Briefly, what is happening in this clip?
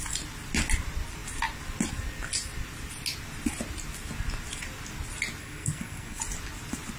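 A dog licking peanut butter off its nose.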